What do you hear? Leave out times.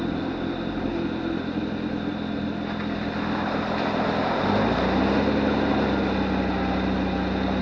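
1997 Lexus LX450's 4.5-litre inline-six engine pulling at crawling speed.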